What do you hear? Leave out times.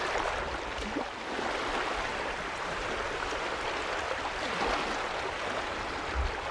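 Small waves lapping on a shore.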